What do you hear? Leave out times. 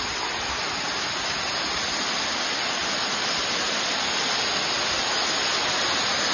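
Steady rushing of a waterfall, an even noise with no pauses.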